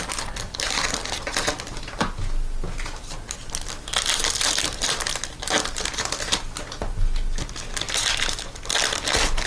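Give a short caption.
Foil trading-card packs being torn open by hand.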